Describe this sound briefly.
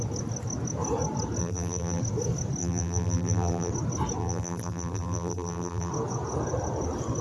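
Crickets chirping at night: a steady, evenly pulsing high-pitched chirp that keeps going without a break, over a low background rumble.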